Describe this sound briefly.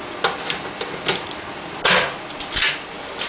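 Thin PVC ceiling tile and small metal grid pieces being handled on a tabletop: irregular clicks, taps and plastic rustles, with a few sharper knocks.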